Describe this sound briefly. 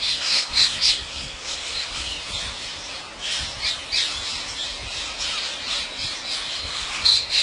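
A huge flock of rose-ringed parakeets screeching all at once.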